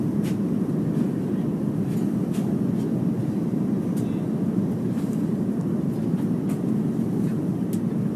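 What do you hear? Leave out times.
Steady low rumble of airflow and engines inside the cabin of a Boeing 737-300 with CFM56-3 engines, descending to land.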